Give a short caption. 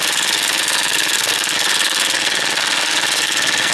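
Electric airsoft rifle fed from a 1200-round drum magazine firing on full auto in one long unbroken burst, a steady fast mechanical rattle of the motor-driven gearbox cycling.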